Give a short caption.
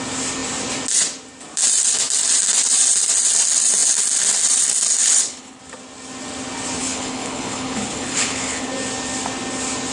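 Stick welder tack-welding a steel hub and washers onto a pulley.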